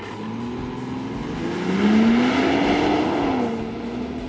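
Land Rover Defender 110 P400's petrol six-cylinder engine under hard acceleration from a launch in Normal mode. The engine note climbs and is loudest about two seconds in, then drops back about three and a half seconds in.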